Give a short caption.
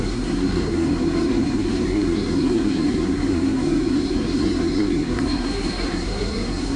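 A motor running steadily with a low, even hum, with a few faint clicks over it.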